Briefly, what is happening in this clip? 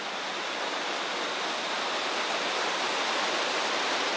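Small waterfall.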